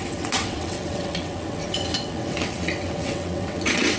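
A crunchy bite into crisp thin pizza crust about half a second in, then quiet chewing with a few small crackles.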